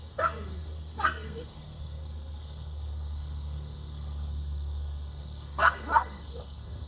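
A dog barking: two short barks near the start, then a quick pair about five and a half seconds in, over a steady low hum.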